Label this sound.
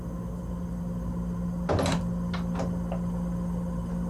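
door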